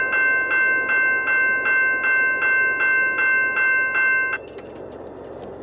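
Railroad crossing warning bell ringing about three strikes a second, then cutting off abruptly about four and a half seconds in as the crossing clears and the gate arms begin to lift. A steady low rumble runs underneath.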